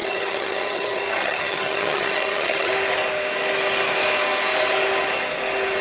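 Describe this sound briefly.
BlitzWolf BW-AR182 cordless stick vacuum running steadily on carpet: a steady motor whine over the hiss of the airflow.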